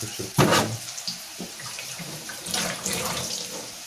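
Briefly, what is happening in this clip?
Instant noodles frying in oil in a wok: a steady sizzle.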